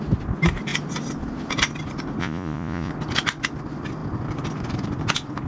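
Irregular clicks and light clatter of metal tent-frame poles being handled and slotted into their connectors, over a steady low hum.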